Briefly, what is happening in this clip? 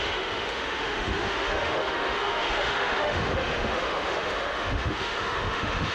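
Airbus A330-243 MRT's twin Rolls-Royce Trent 700 turbofans running steadily as the jet turns on the runway to line up: a continuous jet whine and rush over an uneven low rumble.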